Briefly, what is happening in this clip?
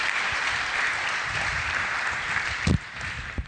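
Audience applauding.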